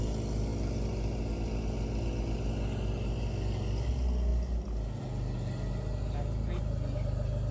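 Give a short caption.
Sports-car engine idling.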